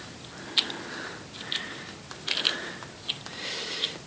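A few faint, light clicks and handling noises, roughly a second apart, as a broken plastic fuel shut-off valve knob off a snowblower is turned over in the fingers.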